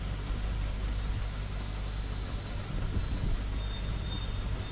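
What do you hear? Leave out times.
Steady, low rumbling background noise with no distinct events.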